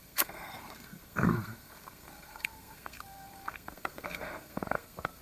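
A metal fork clinking and scraping in a stainless steel camping pot as someone eats from it, a series of small clicks with a few brief squeaks. A sharp click comes near the start and a short voiced sound about one and a half seconds in.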